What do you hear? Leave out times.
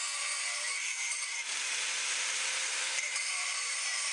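Angle grinder with a thin cutting disc running under load as it cuts through aluminium plate: a steady high whine over harsh grinding hiss. The sound shifts abruptly several times.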